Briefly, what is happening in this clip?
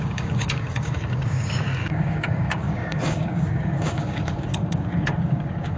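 Scattered metallic clicks and taps of a spanner and hands working on fittings of a New Holland tractor's diesel engine, over a steady low hum.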